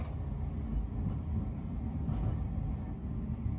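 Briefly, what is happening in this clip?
Nagasaki Electric Tramway streetcar running on street track, heard from the cab: a steady low rumble of motors and wheels, with a few sharp clicks from the wheels on the rails.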